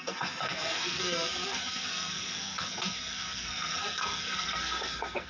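Small metal clicks and taps as the feed-dog rod is worked by hand into its block inside the arm of a feed-off-the-arm chain stitch machine, over a steady hiss that stops near the end.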